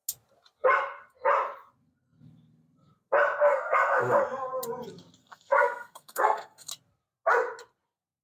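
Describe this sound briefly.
A dog barking repeatedly in short barks.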